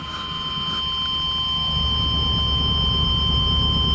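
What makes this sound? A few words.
car engine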